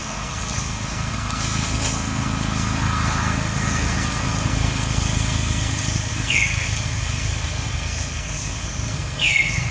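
Outdoor forest ambience, a steady low rumble with a faint high hiss, broken twice by a short animal call that sweeps down in pitch, once about six seconds in and again near the end.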